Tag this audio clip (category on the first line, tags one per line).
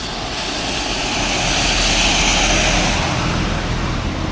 Sound effects > Vehicles
transportation
bus